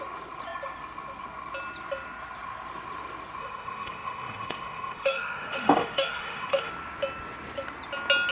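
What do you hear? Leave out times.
Several cattle bells clanking and ringing irregularly as the animals move.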